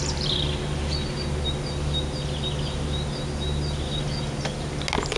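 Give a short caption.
Small birds chirping and twittering over a steady low hum.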